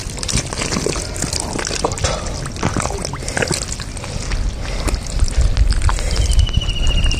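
A hand and arm digging through soft wet pond mud: irregular squelching, sucking and sloshing with many small wet smacks and plops.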